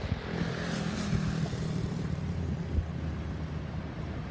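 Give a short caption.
Jet engine rumble of an Airbus A320-216 (CFM56 engines) flying over and receding.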